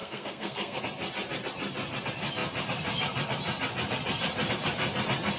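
Battery-powered toy train running along plastic track: a rapid, even clatter of its motor, gears and wheels, about five beats a second, growing louder as it comes close and passes.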